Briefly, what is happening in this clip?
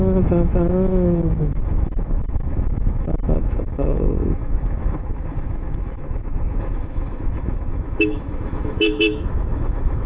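Motorcycle on the move: a loud, steady low rumble of wind and engine on the rider's microphone.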